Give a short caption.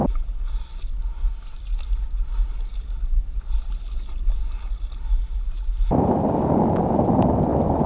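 Muffled, steady rushing noise of a sea kayak being paddled on calm open water.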